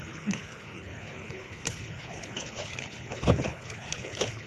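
Scattered light clicks and ticks of a handbag and its metal chain strap being handled, with a soft thump about three and a half seconds in.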